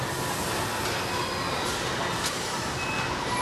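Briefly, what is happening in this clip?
Zipper carnival ride running: a loud, steady mechanical rumble from the ride's machinery.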